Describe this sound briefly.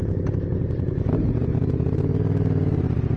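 A vehicle engine running under way, its pitch rising and falling with the throttle, under a loud rushing noise.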